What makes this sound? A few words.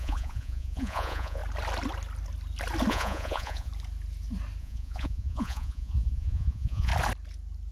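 water splashing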